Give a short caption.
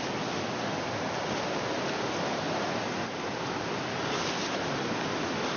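Steady outdoor rushing noise.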